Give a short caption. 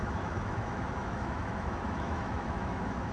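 Steady street traffic noise: a low rumble of passing vehicles.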